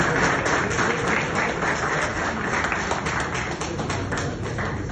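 Audience applauding with many hands clapping, dying down toward the end.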